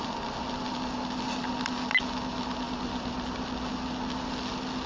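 Steady road noise of a car driving on a rain-soaked highway, heard from inside the car: tyre hiss over a steady low hum. Two sharp clicks come close together about two seconds in.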